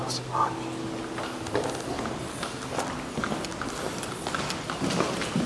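Steady electrical hum from an Otis Series 5 hydraulic elevator, several low tones together, which cuts off suddenly about one and a half seconds in. Scattered light knocks and footsteps follow.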